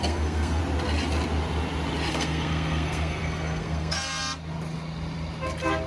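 Heavy diesel dump truck engine pulling uphill with a steady low drone. A short horn toot sounds about four seconds in, and a second, briefer and lower sound follows near six seconds.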